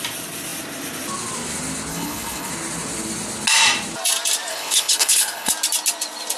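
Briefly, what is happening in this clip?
Steel clamp parts and mitred steel bars being handled on a steel welding table.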